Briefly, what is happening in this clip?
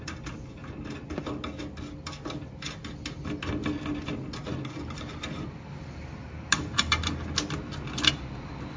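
Small metal screws being turned by hand into a gas burner's heat shield: faint ticking and scraping of metal parts.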